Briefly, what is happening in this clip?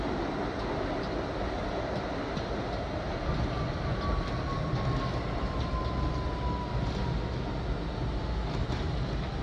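R32 New York City subway train running through a tunnel, heard from inside the car, with a steady rumble of wheels on track.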